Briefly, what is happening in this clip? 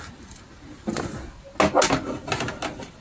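Sizzix Big Shot manual die-cutting and embossing machine being hand-cranked, rolling the plates and embossing folder through its rollers.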